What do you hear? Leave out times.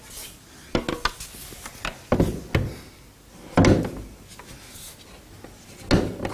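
Solar panel being set onto a travel trailer's roof: a series of irregular knocks and thunks as its frame bumps the roof and mounting brackets.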